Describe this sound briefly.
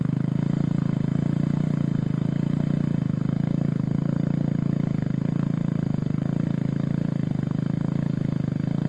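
Homemade off-road buggy's engine running steadily as it drives through shallow floodwater and wet grass.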